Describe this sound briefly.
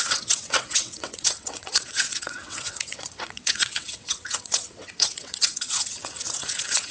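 Chewing and biting into a fried chicken lollipop, with many sharp crunches coming thick and fast.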